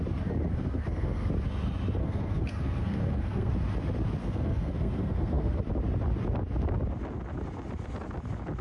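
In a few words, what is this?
wind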